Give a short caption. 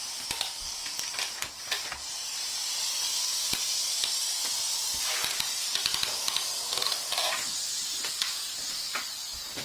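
Compact electric steam mop hissing steadily as it puts out steam while it is pushed over a wooden floor, with scattered clicks.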